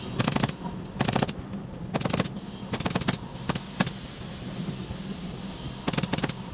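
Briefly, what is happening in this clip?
Pneumatic upholstery staple gun firing in quick runs of shots, about eight short volleys with pauses between, fixing fabric to a sofa frame.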